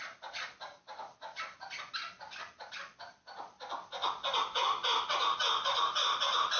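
Chukar partridge calling: a fast run of short, repeated clucking notes, three to four a second. The notes get much louder and a little quicker about halfway through.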